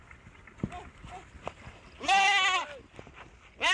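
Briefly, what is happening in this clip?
A young goat bleating.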